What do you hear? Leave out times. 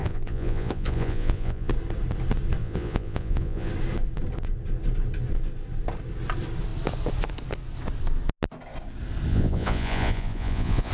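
Steady low rumble of a commercial fishing boat's engine heard inside the hull, with knocks and rubbing from the camera being handled.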